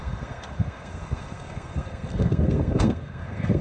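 The rear liftgate of a 2014 Honda CR-V being pulled down and shut: low handling rumble, then one sharp bang about three seconds in as it latches.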